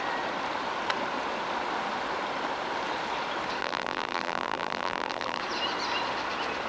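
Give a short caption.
Steady, low-level rush of a shallow river flowing.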